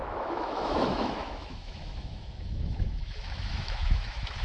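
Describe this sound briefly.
Shallow seawater sloshing and small waves washing at the shoreline as a fish is released by hand in ankle-deep water, with wind rumbling on the microphone.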